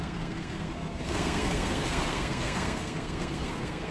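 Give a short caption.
Scania L94UB bus with Wright Solar body heard from inside the saloon on the move: a steady engine drone with road noise.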